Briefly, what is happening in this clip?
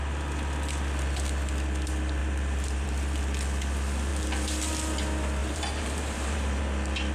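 Mini excavator's diesel engine running steadily under hydraulic load, with brush and small trees cracking and splintering as the bucket and thumb tear them out.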